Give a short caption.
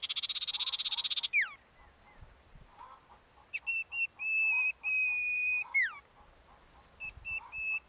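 Common iora singing: a run of sharp whistled chirps, a rapid trill.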